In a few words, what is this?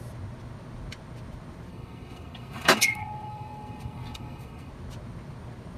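TIG welding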